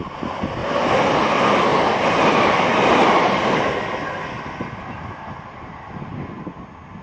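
Greater Anglia class 379 Electrostar electric multiple unit passing at speed close by: a rush of wheel and rail noise that builds about half a second in, is loudest around two and a half seconds in, then fades steadily as the train draws away.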